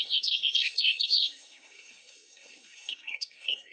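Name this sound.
songbird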